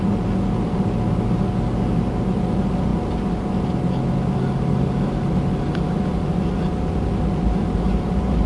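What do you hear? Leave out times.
Cabin noise inside an Airbus A319-111 on the ground: its CFM56 jet engines and the airframe give a steady, loud drone and rumble with a couple of fixed tones.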